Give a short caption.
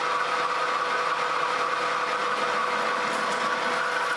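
American Pacemaker engine lathe rough-turning a steel workpiece: steady cutting noise from the tool and chips, over the hum of the running machine.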